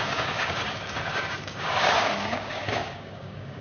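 Dry fusilli pasta rattling out of its cardboard box as it is poured into a pot of soup: a dense patter of small clicks that swells briefly and stops about three seconds in.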